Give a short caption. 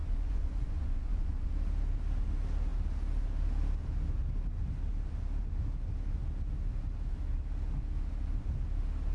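Steady low rumble of a car ferry's engines, with wind rushing over the microphone.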